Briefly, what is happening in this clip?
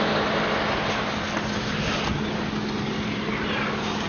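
Steady low engine hum from a vehicle on the road, with outdoor background noise and a few faint rustles.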